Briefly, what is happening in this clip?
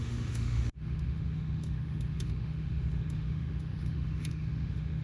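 A steady low mechanical hum with a few faint clicks.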